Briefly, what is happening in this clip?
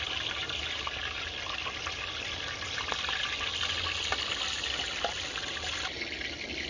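Hot cooking oil sizzling steadily in wide frying pans, with a few small pops.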